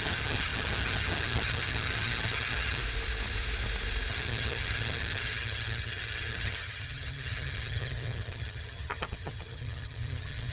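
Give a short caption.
Turbocharged Mazda MX-5 BP 1.8-litre four-cylinder engine of an Exocet running hard on track, its pitch rising and falling as it accelerates and changes gear, over a heavy steady rumble and rushing noise.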